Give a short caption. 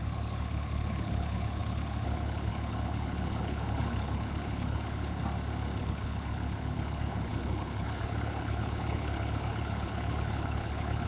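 Massey Ferguson 5245 tractor's three-cylinder diesel engine running steadily under load, driving a Dashmesh paddy thresher through its PTO, with the thresher's spinning drum adding a steady whine over the engine's drone.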